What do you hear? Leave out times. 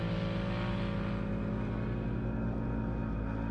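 Polaris General XP4 side-by-side's twin-cylinder engine under way on a dirt trail.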